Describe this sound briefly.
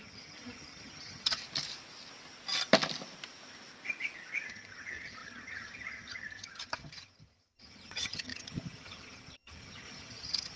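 A kitchen knife knocking on a round wooden chopping block as small chillies are sliced: a handful of separate knocks.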